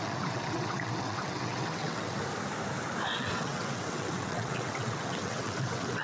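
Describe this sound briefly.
Mountain stream running over rocks, a steady even rush of water.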